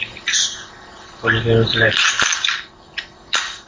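Three sharp clicks at the computer, two close together a little past halfway and one near the end, the loudest sounds here, with short snatches of speech around them.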